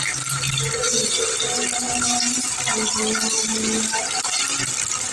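Paneer cubes frying in hot oil in a kadai: a soft, steady sizzle with fine crackling, while more pieces are dropped in.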